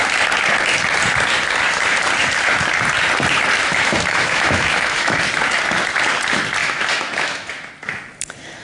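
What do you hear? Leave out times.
Studio audience applauding.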